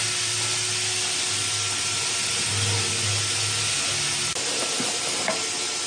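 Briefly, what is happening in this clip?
A steady hiss with a faint steady hum under it.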